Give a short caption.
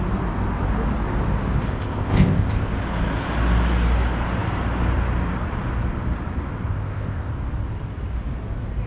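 Street traffic: motor vehicles passing one after another, the sound swelling and fading several times.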